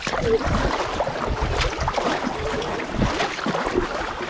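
Canoe paddles splashing and water washing along the hulls of two canoes paddled hard side by side, in irregular strokes, with wind buffeting the microphone.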